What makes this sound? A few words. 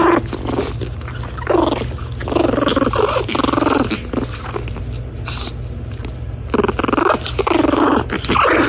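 puppy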